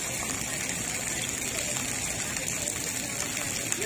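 Splash pad water jets spraying onto wet concrete, a steady gushing hiss.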